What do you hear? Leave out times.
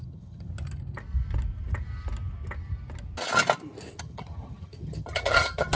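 Lug nuts and a speed-handle socket wrench clicking and clinking as a wheel is bolted back onto the hub.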